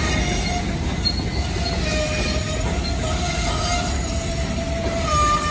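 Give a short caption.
Loaded covered hopper cars of a freight train rolling past: a steady, heavy low rumble of steel wheels on rail with occasional clicks.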